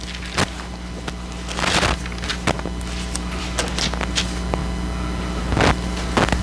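Bible pages being turned: scattered soft rustles and clicks roughly once a second, over a steady low hum.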